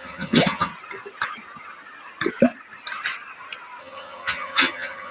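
A hollow bamboo tube being handled, giving a few irregular knocks and taps, the loudest about two and a half seconds in and again about four and a half seconds in. Under them runs a steady high-pitched insect drone.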